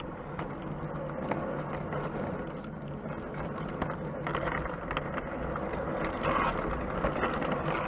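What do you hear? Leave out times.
O gauge three-rail model train moving off and running, heard from on board a carriage.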